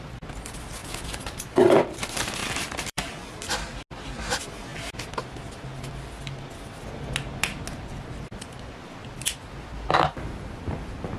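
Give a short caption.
Handling noise: a thin packaging sleeve rustling and crinkling, with scattered light clicks and taps of small plastic camera accessories being picked up and set down.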